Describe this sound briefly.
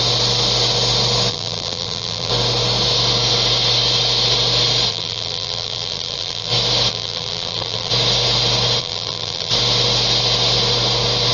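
Harder & Steinbeck Infinity airbrush with a 0.15 mm needle hissing steadily as it sprays very thin candy paint in small dots.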